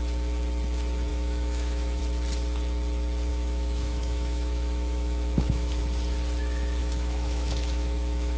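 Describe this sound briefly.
Steady electrical mains hum from the sound system.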